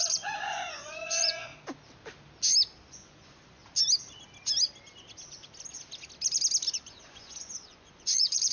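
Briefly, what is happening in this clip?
Male olive-backed sunbird (sogon) singing: a run of sharp, high chirps and phrases.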